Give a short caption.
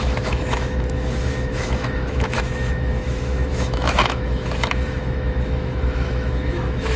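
A plastic DVD case handled and turned over in the hand: scattered light clicks and scrapes.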